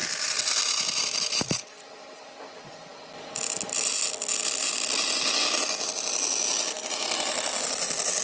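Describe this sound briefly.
Bandsaw cutting a curve through a thin wooden board, the blade hissing through the wood over the steady hum of the machine.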